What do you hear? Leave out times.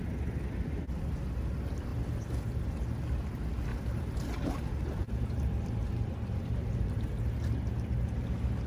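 Steady low rumble of a large motor-sailing yacht's engines and propulsion as it manoeuvres slowly in harbour, with water noise and a few faint clicks.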